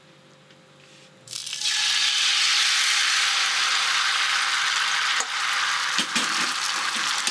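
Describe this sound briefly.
Metal spatula and spoon clinking and scraping against a stainless steel frying pan over a faint sizzle of frying egg.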